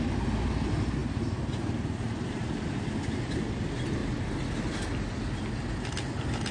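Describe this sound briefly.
Street traffic with engines running as vehicles pass, including a motorcycle tricycle with sidecar.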